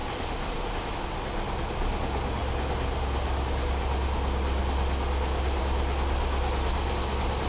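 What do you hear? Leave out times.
Class 143 Pacer diesel railcar under way.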